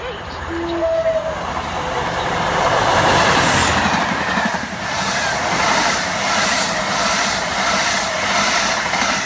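Class 47 diesel locomotive 47830 passing close by, its Sulzer twelve-cylinder engine swelling to its loudest about three or four seconds in. A string of passenger coaches follows, rolling past with a regular clatter of wheels over the rail joints that fades near the end.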